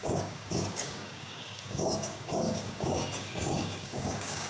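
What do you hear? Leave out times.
Fabric scissors cutting through layers of cloth.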